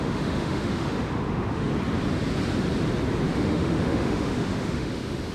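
Ocean surf breaking and washing up a sandy beach in a steady loud rush, with wind buffeting the microphone. A brief short pitched squeak about five and a half seconds in.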